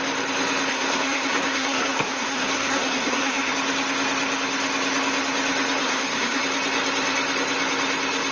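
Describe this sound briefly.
SIP Hydroptic 8 jig borer running steadily, its boring bar feeding down to bore a cylinder of a cast-iron AMC/Jeep 258 engine block oversize.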